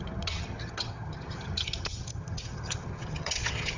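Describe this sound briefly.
Washi tape being picked loose and peeled off its roll.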